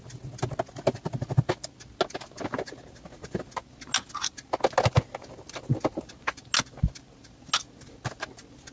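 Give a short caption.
Irregular sharp clicks and light knocks of hand tools on the plastic body of a Xiaomi Mi Robot Vacuum 1S, a screwdriver and a thin pry tool working at the rear bumper.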